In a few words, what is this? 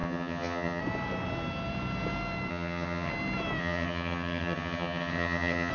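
siren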